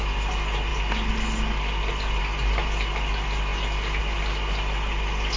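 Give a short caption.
Aquarium filter running: a steady low hum under an even water hiss.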